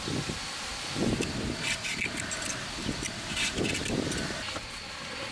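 Light metallic clinks and scrapes of kitchen utensils, coming as scattered short strokes, with a few soft thuds.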